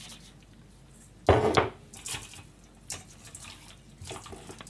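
Fish being salted by hand in a stainless steel bowl: one loud knock about one and a half seconds in, then a run of light clinks and rubbing as the salt is worked into the fish.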